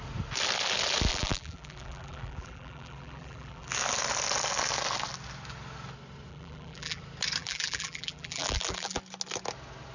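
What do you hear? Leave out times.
A car tyre crushing objects one after another: several separate bursts of cracking and crunching, the last and longest a dense clatter of coloured glass tubes shattering, over a faint low engine hum.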